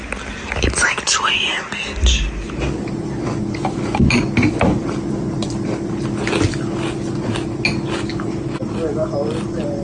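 Someone eating from a bowl with a spoon close to the microphone: chewing, with a few sharp clicks of the spoon, loudest around the middle. A steady low hum runs underneath from about two and a half seconds in.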